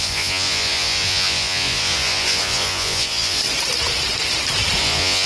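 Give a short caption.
Wind buffeting the microphone over a steady rush of shallow water, with splashing as a fishing net is dragged through it.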